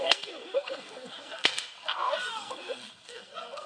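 A paintball gun firing a few sharp cracks, the loudest about a second in, over men's wordless shouting and yelling.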